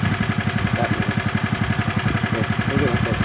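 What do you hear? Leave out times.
An engine idling steadily with a rapid, even pulse.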